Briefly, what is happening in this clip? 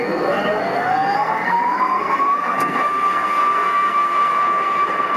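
Electric passenger train running, heard from the driver's cab: a steady rumble of wheels on track under a whine from the traction equipment.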